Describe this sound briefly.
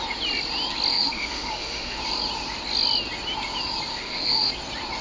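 Chorus of calling insects and frogs.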